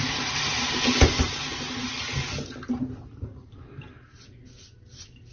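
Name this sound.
water tap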